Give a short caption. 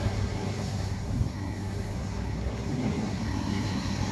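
Hitachi ZAXIS 210LCH excavator's Isuzu diesel engine running steadily under digging load, a continuous low hum with the hydraulics working the boom and bucket.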